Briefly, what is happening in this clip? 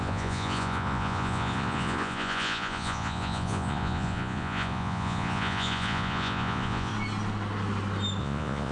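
Heavy diesel earthmoving machinery working: a low, steady engine hum that breaks off briefly several times, over continuous grinding rumble and scattered knocks.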